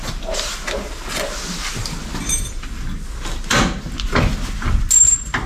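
Metal clinks and scraping as a steel pin is worked out of an Ursus tractor's rear three-point lift linkage, with a sharp metallic knock about three and a half seconds in and a brief high ring soon after.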